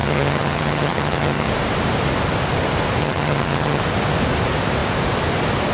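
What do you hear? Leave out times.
River water rushing steadily, an even roar with no change through the whole stretch.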